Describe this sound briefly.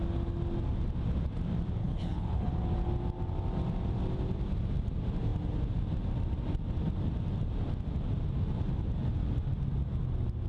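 Mazda MX-5 ND's 1.5-litre SkyActiv-G four-cylinder engine driving along, its note rising and falling with the throttle, over a steady low rumble of wind and road noise in the open cockpit.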